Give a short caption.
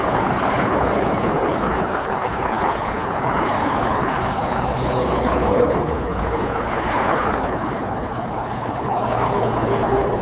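Continuous motorway traffic noise from lorries and cars passing close by: a steady rush of tyres on the road over the low drone of engines, swelling slightly as individual vehicles go by.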